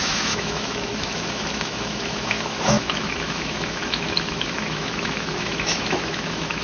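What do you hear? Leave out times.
Spot prawn heads deep-frying in hot oil at about 330°F, the oil sizzling steadily, with a few light clicks.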